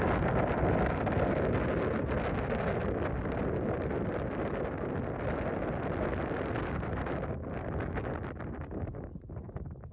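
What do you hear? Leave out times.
Wind buffeting the microphone.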